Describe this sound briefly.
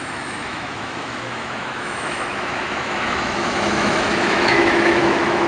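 Peterbilt truck hauling a roll-off container driving past close by.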